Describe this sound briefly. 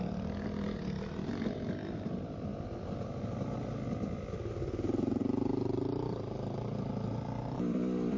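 Dirt bike engine revving up and down over and over under hard riding, with some clatter.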